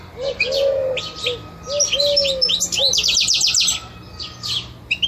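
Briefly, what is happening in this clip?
Small caged songbirds singing.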